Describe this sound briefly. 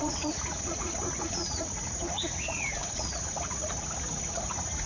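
Free-range chickens foraging.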